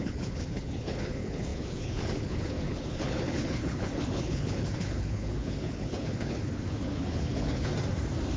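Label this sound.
freight train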